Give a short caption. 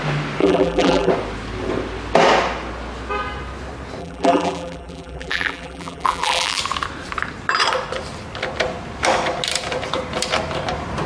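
Metal hand tools clicking, clinking and knocking as a cap-type oil filter wrench and ratchet are handled and fitted onto the oil filter, some knocks ringing briefly.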